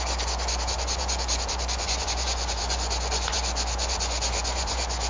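Colored pencil scratching on paper in rapid, even back-and-forth shading strokes, laying down a dark shadow tone. A steady low hum runs underneath.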